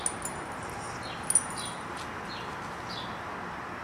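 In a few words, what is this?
animal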